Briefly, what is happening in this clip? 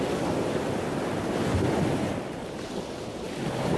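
Sea surf washing in.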